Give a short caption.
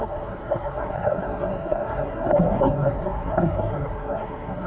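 Corsair F-24 MKII trimaran under sail at speed in strong wind: a continuous rush of wind and water past the hulls with a steady hum underneath. Louder surges of water come several times as the boat drives through the chop.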